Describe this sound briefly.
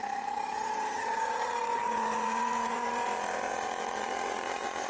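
Theragun PRO percussion massage gun: a few button clicks.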